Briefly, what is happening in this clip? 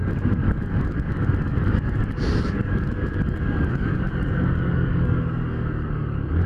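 Honda CG 150 Fan motorcycle's single-cylinder four-stroke engine running under way, rising in pitch through several accelerations and dropping back as the throttle closes between them.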